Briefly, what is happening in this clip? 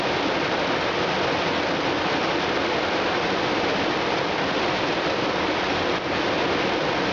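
Small mountain-creek waterfall pouring over rock ledges into a pool: a steady rush of falling, churning water.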